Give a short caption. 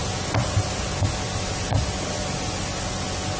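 Computer mouse clicking as folders are opened.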